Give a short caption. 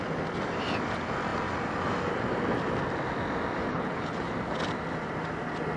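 Kawasaki KLX125 motorcycle's single-cylinder engine running on the move, mixed with steady wind noise on the microphone.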